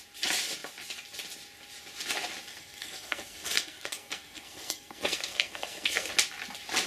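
Rustling and irregular soft clicks of cross-stitch projects and a clear plastic project bag being handled on the lap.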